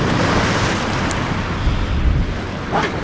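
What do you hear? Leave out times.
Ocean surf washing steadily, with wind buffeting the microphone and a few faint clicks.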